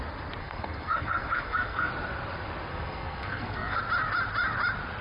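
Crow cawing in two quick runs of about five calls each, the first about a second in and the second around four seconds in, faint over a low outdoor background.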